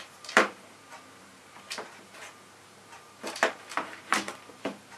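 Light plastic clicks and taps as a plastic toy camera is handled and set down on a table: a sharp click about half a second in, another near two seconds, then a quick cluster of clicks toward the end.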